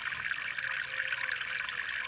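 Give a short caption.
Smart Solar Elvedon Fairy Rainfall solar fountain: thin streams of water fall from the arch into the basin, with a steady, unbroken trickling splash.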